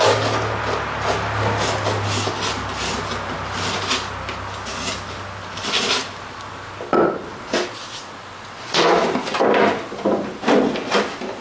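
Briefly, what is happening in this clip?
Small block plane shaving the edge of a thin cedar strip in scattered strokes, with wood rubbing on wood and a couple of sharp knocks as the strip is test-fitted against the other strips of the hull.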